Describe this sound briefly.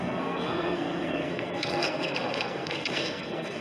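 Indistinct voices of people talking in a room.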